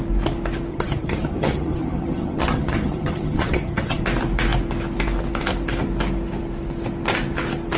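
A deck of tarot cards being shuffled by hand: soft, irregular flicks and clicks of cards slipping against each other. A faint steady hum runs underneath.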